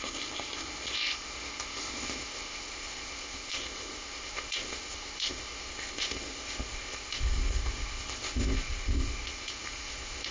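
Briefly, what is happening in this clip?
Fresh green pea pods being split open by hand and the peas dropping into a plastic bowl.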